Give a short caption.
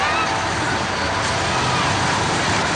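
Car engine revving and dropping repeatedly as the car is driven hard through a gymkhana course, with tyres skidding.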